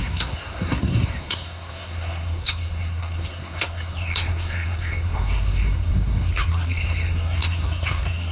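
Eating sounds: scattered sharp mouth and chewing clicks, roughly one a second, over a low steady hum that comes in about one and a half seconds in, with faint high chirps.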